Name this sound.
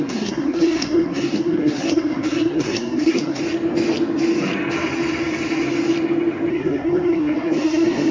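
spray can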